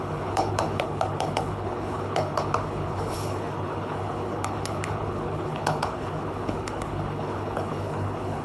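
Sharp clicks and taps of a small hard plastic toy case being handled and set down: a quick run of about six clicks about half a second in, then a few short groups of two or three, over a steady low hum.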